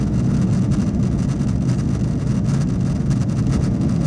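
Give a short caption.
Airliner cabin noise in flight: the jet engines and the rush of air past the fuselage, heard from inside the passenger cabin as a steady, even low drone.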